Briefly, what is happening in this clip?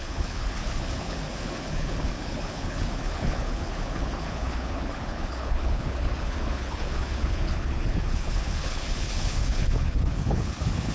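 Automatic rollover car wash gantry working over a car: a steady rushing, hissing wash of water and machinery noise with a low rumble underneath.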